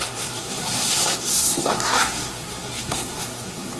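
Soft rustling and rubbing of a receiving blanket being folded and tucked around a foam-board form by hand, with a couple of light taps near the end.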